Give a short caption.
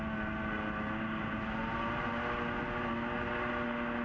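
Mini jet boat's engine and jet drive running hard at a steady high speed, its pitch holding with small shifts.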